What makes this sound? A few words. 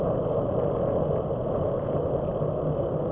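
wind noise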